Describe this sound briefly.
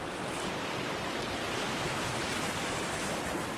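River rapids rushing steadily: a constant, even noise of fast whitewater, "pretty rumbly tumbly".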